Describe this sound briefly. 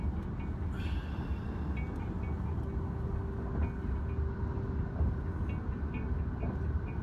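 Road and engine noise inside a moving Toyota car's cabin: a steady low rumble.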